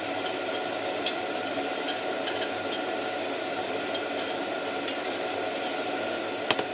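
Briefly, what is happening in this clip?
Steady whir of a kitchen range hood fan, with a few light clinks of a metal ladle against the wok.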